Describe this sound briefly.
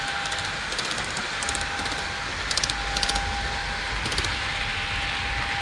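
HO-scale model train rolling along its track, heard from a camera riding on the train: a steady rumble with a faint steady whine that comes and goes, and scattered sharp clicks.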